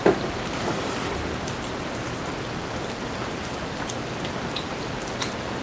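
Several kittens eating together from one dish: scattered small clicks of chewing against a steady hiss, the sharpest click about a third of half a second in.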